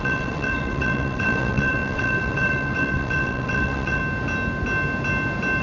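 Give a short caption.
Freight train of autorack cars rolling steadily past a grade crossing, the wheels making a continuous rumble and clatter on the rails. Over it sounds a steady, ringing high tone, the crossing bell that rings while the signals are active.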